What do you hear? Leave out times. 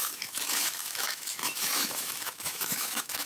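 Scattered light taps and clicks as food is handled on a cling-film-covered cutting board.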